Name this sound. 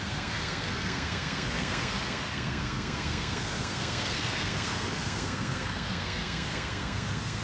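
waves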